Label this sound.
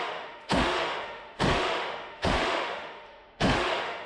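rifle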